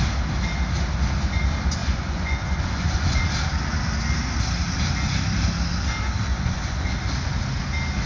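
Two GE AC4400CW diesel-electric locomotives running light, with no cars behind them, their diesel engines droning steadily as they move away down the track.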